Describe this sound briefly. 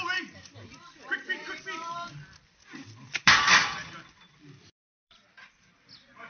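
Men shouting and calling out from the sidelines in separate loud shouts with quieter gaps between.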